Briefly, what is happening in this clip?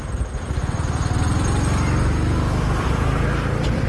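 Motorcycle engine running as the bike rides along, its pitch shifting with the throttle.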